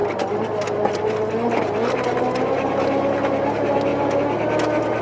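1988 Chevy S10's 2.8-litre V6 running as the truck crawls over a rough off-road trail, its pitch wavering slightly with the throttle. Frequent rattles and knocks come from the cab and body over the bumps.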